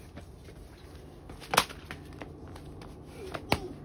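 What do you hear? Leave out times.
Hammer blows on a paper workbook lying on brick pavers.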